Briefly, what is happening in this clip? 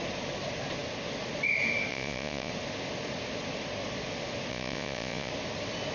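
Steady hum of a stationary Queensland Rail electric multiple unit's onboard equipment, heard from inside the carriage with the doors open.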